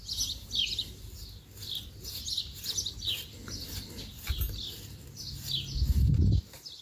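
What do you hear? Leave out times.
Small birds chirping on and off, over scattered metallic clicks and scrapes from a flat screwdriver levering at the compressed coil spring and spring seat of a Yamaha Jog scooter's rear shock absorber.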